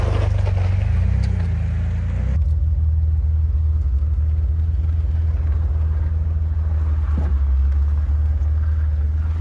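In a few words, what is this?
jeep engine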